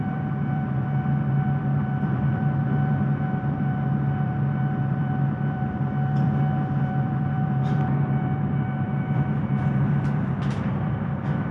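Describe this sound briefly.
Steady engine hum heard inside a city bus cabin: a loud low drone with a fainter, higher steady whine, unchanging throughout.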